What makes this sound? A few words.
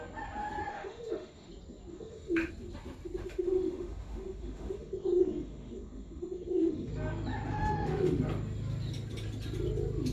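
bird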